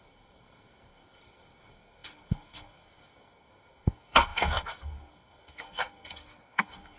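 Handling noise as a drawing board is lowered and put away: irregular clusters of knocks, taps and rubbing. The loudest cluster comes about four seconds in.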